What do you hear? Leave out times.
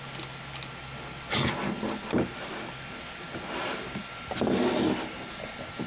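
Handling sounds of a Canon TX 35 mm film SLR body.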